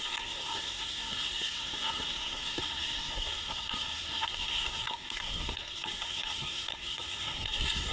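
Footsteps of a person walking on an asphalt road, heard as scattered sharp taps, more frequent in the second half. Wind rumbles on the microphone near the start and end.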